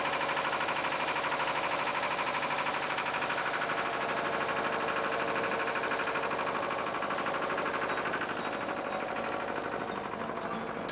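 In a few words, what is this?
boat engine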